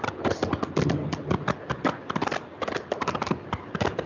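Rapid, irregular clicking, about eight to ten sharp clicks a second, like keys being tapped.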